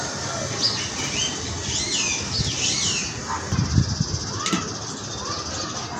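A chocolate Labrador lapping water from a metal pot, loudest about halfway through, with faint bird chirps in the background.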